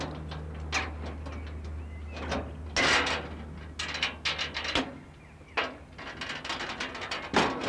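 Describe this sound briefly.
Irregular clicks and metallic clanks of hands working at a lineside railway equipment cabinet.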